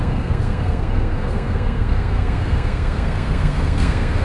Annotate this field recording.
Community-park, Sitting in the park, Traffic Sound, Motorcycle sound, Binaural recordings, ( Proposal to turn up the volume ), Zoom H4n+ Soundman OKM II